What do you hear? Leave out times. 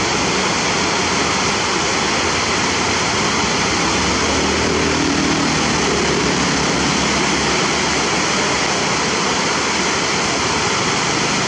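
Steady, even rushing of river water pouring over a dam weir.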